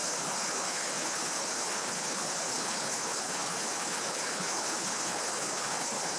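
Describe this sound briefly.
Small waterfall: white water pouring steadily down a narrow rock cascade, an even, unbroken rush.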